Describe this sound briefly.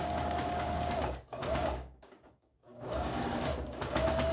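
Janome electric sewing machine stitching a seam in fabric.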